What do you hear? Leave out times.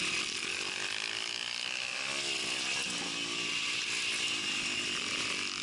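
Pit bike's single-cylinder engine, heard close up from the rider, revving up and down repeatedly while being ridden hard round a dirt track.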